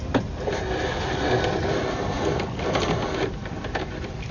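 Dashcam cable being pulled by hand through plastic trim, rubbing and scraping in runs of about a second, with a sharp click near the start.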